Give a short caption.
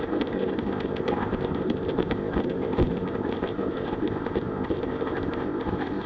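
Steady wind and road noise picked up by a camera on a road bike riding at about 30 km/h.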